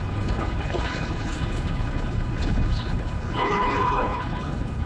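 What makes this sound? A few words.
car horn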